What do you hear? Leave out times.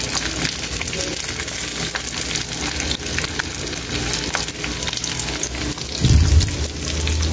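Raw potato sticks hitting hot oil in a frying pan and sizzling steadily as they fry and are stirred with a silicone spatula.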